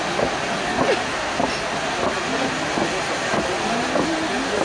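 Several pyrotechnic fountains (gerbs) burning at once, giving a steady rushing hiss.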